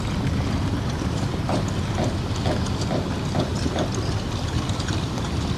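A steel slipway cradle carrying a fishing boat rolls along its rails with a steady mechanical rumble. In the middle comes a run of six short squeaks, about two a second.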